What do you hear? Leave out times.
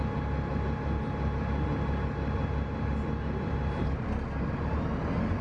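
Cummins ISC six-cylinder diesel and Voith automatic transmission of a 2002 Gillig Advantage transit bus running, heard from inside the bus. The note is steady for most of the time.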